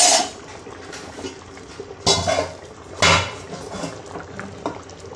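Metal cookware clanking: three short clatters of pots and utensils knocking together, the loudest and sharpest about three seconds in, ringing briefly.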